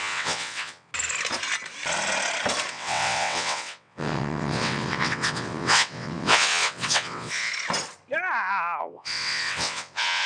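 Cordless drill boring through a metal grill support, enlarging eighth-inch pilot holes with a 5/16-inch bit. It runs in several bursts with short breaks between them.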